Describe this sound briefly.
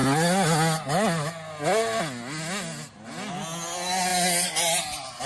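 Small youth dirt bike engine revving up and down again and again as the rider works the throttle.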